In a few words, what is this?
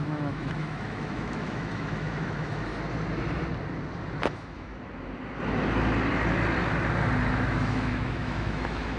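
aircraft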